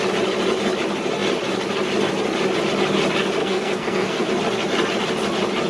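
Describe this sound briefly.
Engine-driven concrete mixer running steadily.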